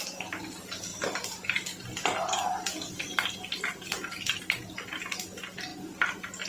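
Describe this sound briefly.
Half-boiled baby potatoes deep-frying in hot oil: steady sizzling and bubbling, dotted with many sharp crackles and pops.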